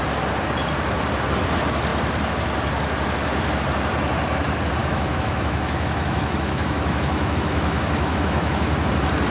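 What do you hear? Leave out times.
Vishal Brisk combine harvester running at working speed in a rice paddy, its engine and threshing machinery making a loud, steady mechanical din.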